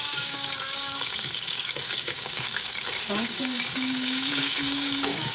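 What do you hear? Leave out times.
Lumpia (Filipino spring rolls) frying in shallow oil in a stainless steel pan, a steady sizzle, with metal tongs turning the rolls and lifting them out.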